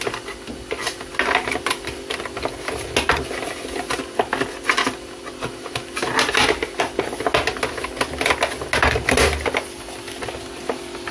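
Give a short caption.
Irregular clicks and knocks of hard plastic as a rechargeable lantern radio-cassette is handled: its battery connector being plugged in and its battery compartment cover fitted and pressed shut. A faint steady hum runs underneath.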